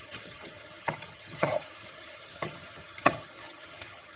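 Eggplant pieces sizzling steadily as they fry in butter in a pan, while a spatula stirs them and knocks against the pan four times, loudest about three seconds in.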